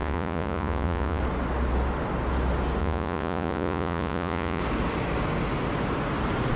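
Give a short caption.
Steady city street ambience with a low traffic rumble.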